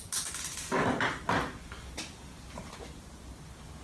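A few short clicks and knocks from hard 3D-printed plastic parts being handled, the sharpest about one and a half seconds in.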